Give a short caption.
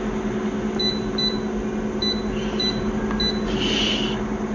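Office photocopier's touchscreen keypad beeping.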